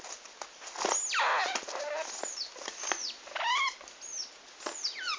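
Degu squealing: a series of about six high calls that slide steeply down in pitch, the longest starting about a second in and another near the end, with short clicks in between. Agitated calls of an angry degu.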